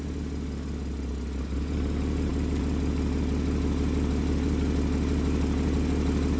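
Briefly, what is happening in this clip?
Porsche Cayman S 3.4-litre flat-six with sports exhaust starting up.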